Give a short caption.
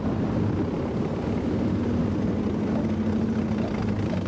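Engine of a WWII-era Marine LVT amphibious tractor running steadily while the vehicle moves through water: a loud, continuous drone with a hum that wavers slightly in pitch.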